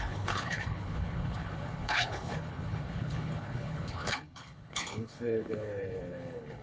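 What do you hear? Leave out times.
Metal spoon scraping and clinking against a ceramic plate while scooping stir-fried lettuce and minced meat, with several sharp clinks over a steady low background hum.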